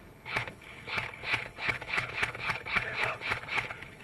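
Airsoft gun firing a string of about eleven single shots, sharp cracks coming slightly faster toward the end, about three a second.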